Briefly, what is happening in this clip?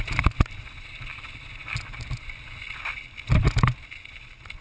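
Mountain bike rattling and clattering over rough, rocky dirt trail on a fast descent.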